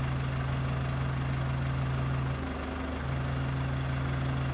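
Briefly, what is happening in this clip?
Telehandler (telescopic forklift) engine idling steadily while the boom holds a steel rafter aloft.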